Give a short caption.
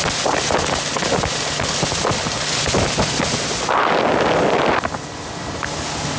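Motorboat engine running at low speed with a steady low hum, under wind buffeting the microphone and water sloshing by the hull.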